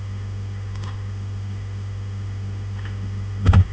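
Steady low electrical hum, with a faint click about a second in and a few sharp clicks near the end from a computer keyboard and mouse as a file name starts to be typed.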